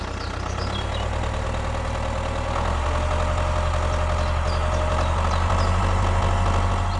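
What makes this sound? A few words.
tractor engine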